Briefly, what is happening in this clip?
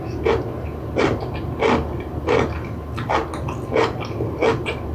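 Close-miked chewing of crisp food.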